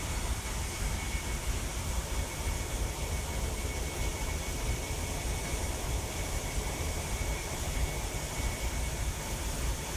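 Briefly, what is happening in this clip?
Steady low rumble and hum of a ship's engine-room machinery, with the slow-speed main diesel running at about 96 rpm at sea, heard inside the engine control room. A faint steady whine sits over the rumble.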